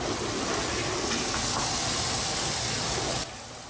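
Steady hissing noise from the footage's own sound, with no clear tone or rhythm and a few faint clicks in the middle. It cuts off abruptly about three and a half seconds in.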